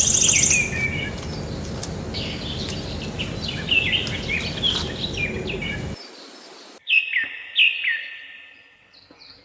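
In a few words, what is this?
birds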